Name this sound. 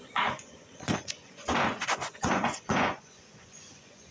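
kitchen items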